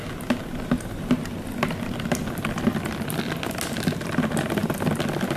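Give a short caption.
Dense, irregular crackling and clicking over a steady low hum.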